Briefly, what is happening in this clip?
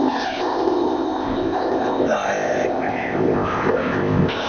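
Several performance cars accelerating hard past, one after another. Each engine's note rises in pitch and drops back at every gear change.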